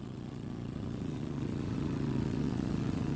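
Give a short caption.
Riding lawn mower's 16.5 hp Briggs & Stratton air-cooled engine running steadily.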